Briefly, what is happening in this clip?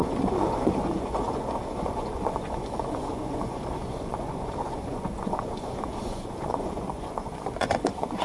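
Suzuki Jimny crawling over a rocky riverbed track: low engine and tyre noise on loose stones, with sharp knocks and clicks now and then from stones and the body.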